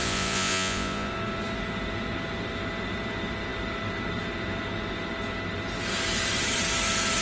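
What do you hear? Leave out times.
Compressed air hissing out from under Hovair air casters as they float a loaded shop gondola.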